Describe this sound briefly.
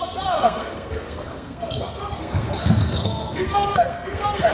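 Basketball bouncing on a hardwood gym floor and sneakers squeaking during play, in an echoing gym, with voices of players and spectators.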